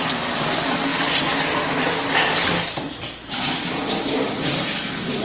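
Water running out of a small washing machine's drain outlet, leaking past a drain valve that does not fully close on the wash setting. The rushing drops out briefly just after the middle.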